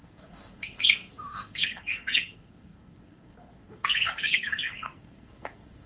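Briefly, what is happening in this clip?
Pet budgerigar chirping in three short bouts of quick, high chirps, with quiet pauses between them.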